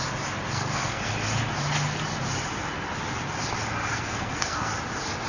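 A motor vehicle engine running, a steady low hum with a rushing noise over it.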